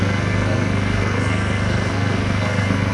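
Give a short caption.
Steady low mechanical hum, like a small engine running at a constant speed, holding an even level throughout.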